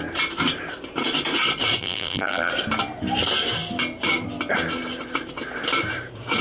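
Metal parts of a Weber kettle grill's one-touch cleaning system, the sheet-metal sweeper blades and control rod in the bottom of the bowl, clinking and scraping as they are taken out and turned around by hand. Irregular clinks and scrapes.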